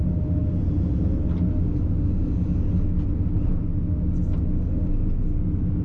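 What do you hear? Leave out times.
Takeuchi TB2150 tracked excavator's diesel engine running steadily under working load, with a few faint knocks through it.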